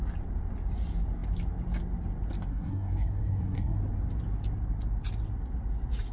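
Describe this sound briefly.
Steady low rumble of an idling truck cab, with soft clicks and crinkles of a sandwich being eaten and its clear plastic box handled.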